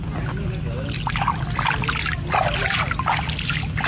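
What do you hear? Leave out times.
Water dripping and trickling onto the surface of a shallow stream.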